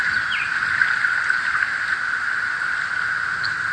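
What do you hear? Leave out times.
Outdoor ambience: a steady high-pitched hum throughout, like a distant insect or frog chorus, with scattered short bird chirps.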